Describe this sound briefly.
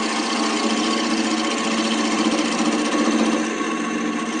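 Wood lathe running while a turning tool cuts a spinning western red cedar blank: a steady motor hum under the scraping hiss of the cut, which breaks off briefly several times between passes.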